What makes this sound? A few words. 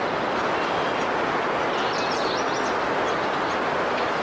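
swallow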